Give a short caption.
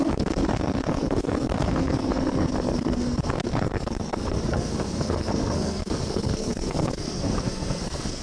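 Allison XB-21 bass boat under way.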